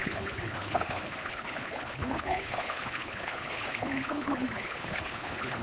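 Shallow muddy water sloshing and trickling around a cloth fishing net as it is drawn through a paddy-field channel, with faint voices in the background.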